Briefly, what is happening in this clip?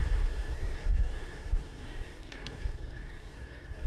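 Hardtail mountain bike ridden over a bumpy dirt trail: wind rumbling on the microphone, with tyre noise and the frame and chain rattling and knocking over bumps.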